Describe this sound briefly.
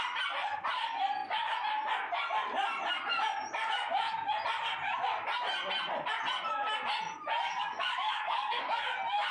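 A litter of puppies barking and yipping nonstop, many high-pitched cries overlapping with no break.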